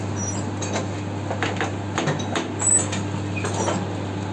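Irregular clicks and taps, about a dozen spread unevenly, over a steady low hum.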